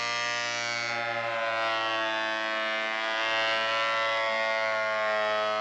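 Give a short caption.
Planer-thicknesser running as an iroko hardwood plank feeds through: a loud, steady whine with many overtones.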